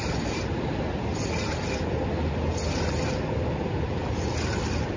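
Spinning reel cranked in short spurts, a raspy whir of about half a second repeating roughly every one and a half seconds, as a lure is retrieved in pulses. A steady low rush runs underneath.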